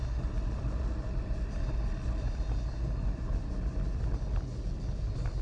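Wind buffeting a helmet-mounted action camera's microphone over the rumble of a mountain bike's tyres rolling on a gravel trail. A few sharp rattles from the bike come near the end.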